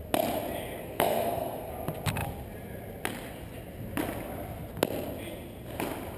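Padel ball being played in a rally: sharp racket strikes and ball bounces about once a second, each echoing in a large indoor hall.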